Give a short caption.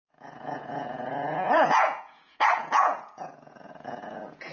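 Pekingese dogs barking in strings of short, sharp barks.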